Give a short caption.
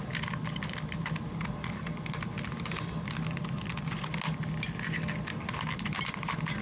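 Plastic helicopter puzzle cube being twisted by hand: faint clicking and rattling of its pieces turning, with the springs inside audible.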